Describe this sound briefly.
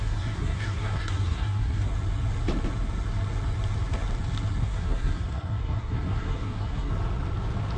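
Steady low rumble of riding noise picked up by a bicycle-mounted camera.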